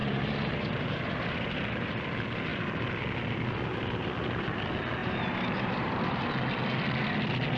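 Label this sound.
airplane engine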